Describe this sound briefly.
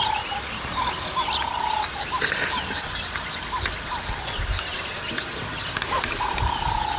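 Wild birds calling faintly.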